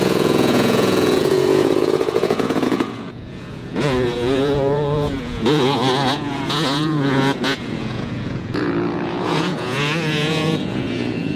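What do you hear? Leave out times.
2005 Yamaha YZ250 two-stroke dirt bike engine revving hard while being ridden on a motocross track. The pitch climbs and falls again and again as the rider works the throttle and shifts through the gears.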